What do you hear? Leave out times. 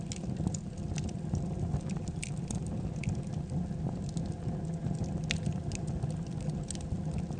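Rice grains being stirred with a wooden stick in a hot pot over a wood fire: scattered small clicks and ticks at irregular times over a steady low rumble.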